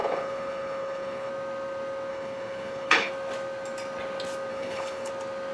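Steady workshop hum carrying a few steady tones, with one short scrape about three seconds in and a few fainter ones after it.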